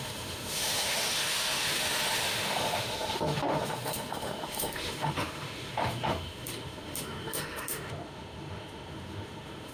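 Water poured into a hot aluminium kadhai of fried masala paste, hissing for about two seconds, then a steel spatula clinking and scraping against the pan as the water is stirred in.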